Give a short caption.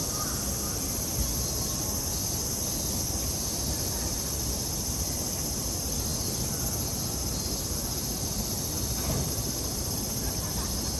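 Steady outdoor city ambience.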